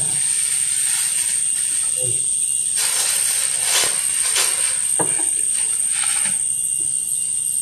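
Dry leaf thatch rustling in several bursts, the longest a little over a second, as a thatch panel is handled and fitted onto bamboo rafters, over a steady thin high-pitched whine.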